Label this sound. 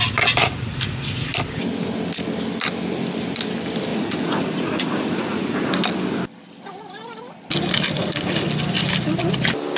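metal parts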